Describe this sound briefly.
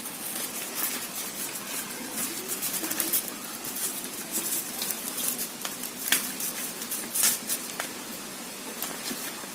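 Fresh sal leaves crackling and rustling in the hands as they are folded around small fish into a packet: faint, irregular crackles.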